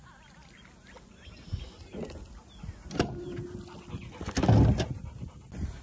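Knocks and clicks of a bow-mounted Minn Kota electric trolling motor and its mount being handled on a boat deck. A sharp click comes about three seconds in, followed by a short steady electric hum, and the loudest thump comes about four and a half seconds in.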